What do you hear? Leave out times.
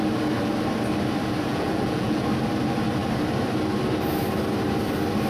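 Diesel limited-express train running as it pulls out of a station and gathers speed, heard from inside the front observation car: a steady drone with tones that rise slowly, and a few faint clicks.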